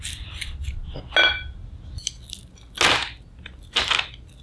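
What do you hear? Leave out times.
Chopsticks tapping and scraping as they spread shredded potato over parchment paper: a run of light, irregular clicks and rustles.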